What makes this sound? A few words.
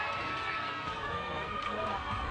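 cheering team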